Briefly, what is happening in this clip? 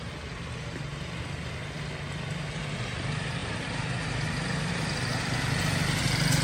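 A car passing along the street.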